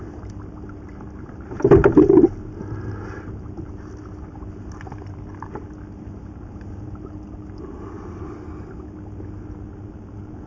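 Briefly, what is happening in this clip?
Boat's outboard motor running steadily at idle, a low even hum.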